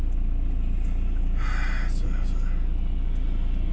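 Cabin sound of a Ford Transit 2.4 TDCi diesel van on the move: a steady low engine and road rumble, with a brief hiss about two seconds in.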